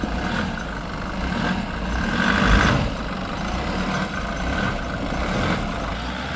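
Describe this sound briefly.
Nissan Patrol Y61 SUV engine running at low revs as it crawls slowly through a deep cross-axle rut, heard from outside the vehicle.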